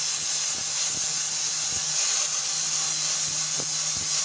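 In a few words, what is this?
angle grinder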